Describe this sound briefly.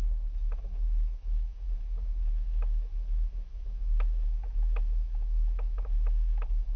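Mercedes-Benz ML350 BlueTec 4Matic driving along a gravel dirt track: a steady deep rumble, with scattered light clicks and knocks from gravel and the rough surface.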